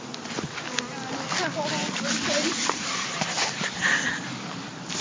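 Honeybees buzzing in a low, steady hum around an open hive freshly stocked with a package of bees, with faint voices and a few light clicks of handling.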